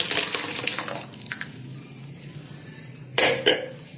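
Warm milk poured in a stream from a steel vessel into a steel bowl, splashing and frothing as it is aerated and cooled for setting curd, tapering off over about two seconds. About three seconds in comes a sharp metallic clank of the steel vessel knocking against the bowl, with a lighter second knock just after, the loudest sound here.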